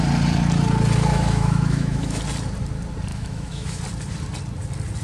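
A motor vehicle passing by: a low engine hum swells to its loudest about a second in, then fades away, with a few faint crackles afterwards.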